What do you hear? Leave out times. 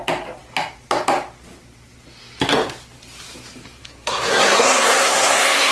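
A few sharp clicks and knocks.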